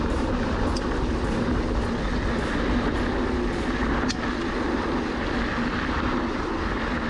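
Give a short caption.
Norco Fluid full-suspension mountain bike rolling along a dirt trail, heard from the handlebars.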